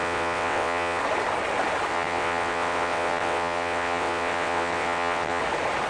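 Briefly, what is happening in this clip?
Shallow, clear stream flowing over stones and pebbles, a steady rippling rush of water.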